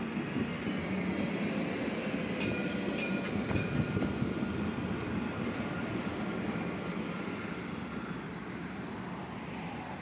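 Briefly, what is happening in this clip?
Dubai Tram, an Alstom Citadis, running past on its track.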